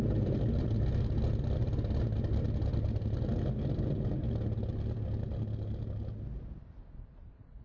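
Dodge Ram SRT-10's 8.3-litre V10 running at a steady, even pitch, its sound fading away near the end.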